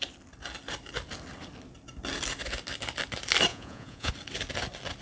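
Kitchen knife cutting through a crisp Korean pear, with faint crunching and scraping strokes. There is a light knock about three and a half seconds in.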